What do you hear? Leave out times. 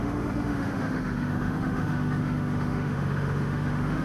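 Mercedes G300's engine running at low speed, heard from inside the cabin.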